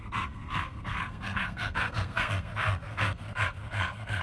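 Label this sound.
dog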